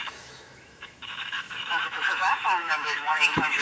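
A call-centre agent's voice coming through a phone's speaker, thin and narrow-band, starting about a second in after a brief near-silent pause.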